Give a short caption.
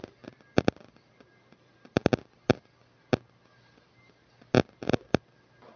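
Electric pet clippers running with a faint steady hum while shaving through matted cat fur, broken by irregular sharp crackling snaps in clusters.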